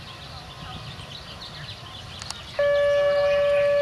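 One long horn blast: a single steady note starting abruptly about three seconds in, holding about a second and a half, then cutting off. It is loud over a quiet outdoor background.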